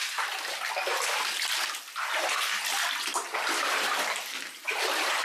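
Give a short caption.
Boots wading through shallow standing water, sloshing and splashing with each step.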